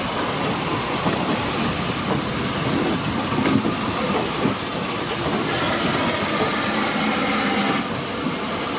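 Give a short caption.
Steady hiss of steam from Southern Railway steam locomotive No. 506 standing at a platform.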